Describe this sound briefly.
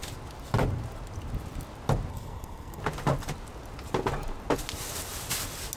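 Rummaging in a portable chest fridge: its wire food basket is lifted out and handled, with irregular knocks, clinks and rattles and some rustling of packaging.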